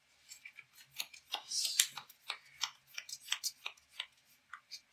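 Trading cards being handled and laid down on the table: a quick run of faint, irregular light clicks and snaps, about three or four a second.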